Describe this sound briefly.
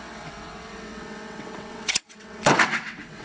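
A sharp metallic click from a pistol being handled.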